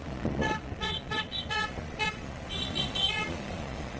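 Motorcycle horns honking in a string of about ten short toots over the steady rumble of Harley-Davidson motorcycles riding past; the toots stop near the end, leaving the engines alone.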